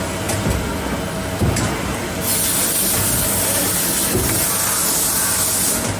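Victor Vturn II CNC lathe's tool turret indexing, with a few low clunks. About two and a half seconds in, a loud hiss starts and runs for about three and a half seconds before stopping.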